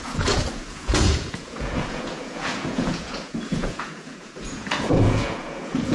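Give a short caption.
Footsteps of several people walking over a debris-strewn floor.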